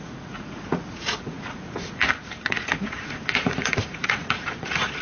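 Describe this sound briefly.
Clear plastic clamshell packaging being handled on a table.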